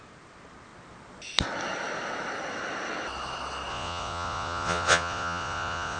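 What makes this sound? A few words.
gas stove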